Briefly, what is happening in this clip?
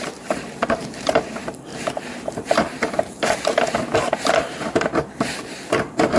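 Pliers gripping and working the plastic pressure relief valve inside an opened SodaStream: an irregular run of clicks, scrapes and knocks of metal jaws on plastic parts.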